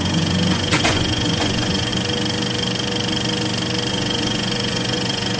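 A steady mechanical hum and whir made of several held tones over a hiss, with a single sharp click about a second in.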